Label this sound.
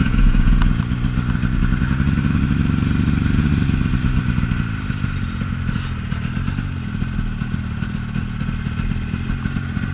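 vehicle engine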